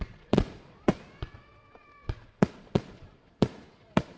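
Aerial fireworks shells bursting in a quick irregular string of about ten sharp bangs, each with a short rumbling echo.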